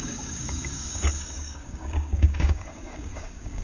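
Scuba diver's breathing heard underwater: a thin hiss through the regulator for about a second and a half, then low rumbling, gurgling surges of exhaled bubbles in the second half.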